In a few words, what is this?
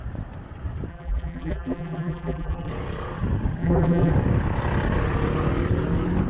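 car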